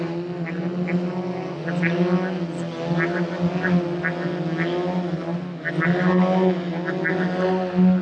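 Engines and propellers of several radio-controlled aerobatic model airplanes running together while the planes hover, a steady droning note that wavers slightly in pitch as the throttles are worked.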